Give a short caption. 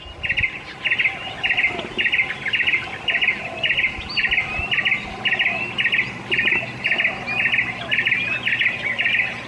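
Yellow-eared barbet calling.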